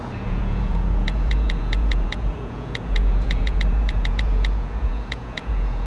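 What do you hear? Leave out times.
Smartphone on-screen keyboard clicking as a text message is typed.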